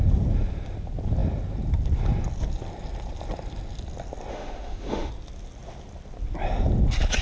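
Wind buffeting the microphone in gusts, easing off midway, followed near the end by a quick series of sharp crunches and clicks.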